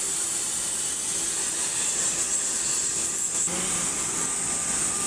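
Steady hiss of a gas-cutting torch burning through a steel wagon body panel, shifting slightly about three and a half seconds in.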